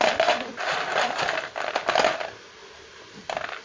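Freshly fried rice-flour fryums (charodi) crunching and crackling as they are broken and stirred by hand on a steel plate, for about two and a half seconds. A single short click follows near the end.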